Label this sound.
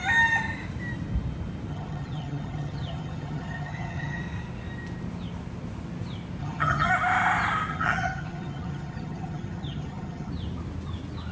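rooster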